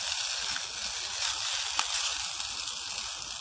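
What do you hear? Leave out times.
Food sizzling faintly in a frying pan over a small wood-burning camp stove, with light ticks and crackles.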